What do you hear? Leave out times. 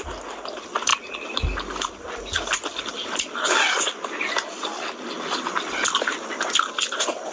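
Close-miked chewing of mouthfuls of rice and curry eaten by hand, a dense run of wet mouth clicks and lip smacks.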